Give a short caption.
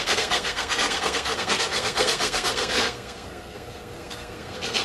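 Sandpaper rubbed by hand in quick back-and-forth strokes over dried modelling putty on a plastic model kit's saucer edge, sanding the filled seam down.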